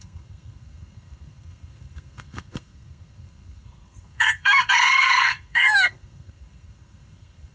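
Red junglefowl cock crowing once: a short, clipped crow of a few broken notes ending in a falling note, preceded by a few faint clucks.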